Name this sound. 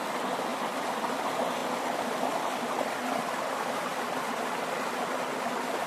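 running water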